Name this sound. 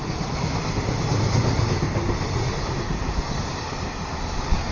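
freight train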